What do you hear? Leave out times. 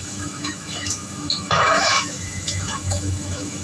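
A metal spatula clinking and scraping against a frying pan as food frying in it is stirred and turned.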